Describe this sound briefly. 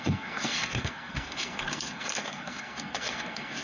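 Trading cards being handled: faint, scattered light clicks and soft rustles of card stock sliding against card stock and being set down.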